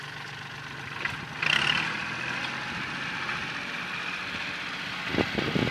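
Kubota L3608 tractor's diesel engine running steadily under load as its front blade pushes soil, with a brief louder surge about two seconds in.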